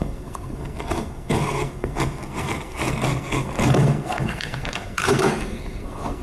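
Utility knife slitting the seals of a cardboard box, with scattered scrapes, rubs and taps of the cardboard being handled; a louder knock about three and a half seconds in.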